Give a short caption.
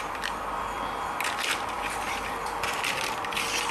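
Handling noise from a plastic gel-polish swatch palette being moved close to the microphone.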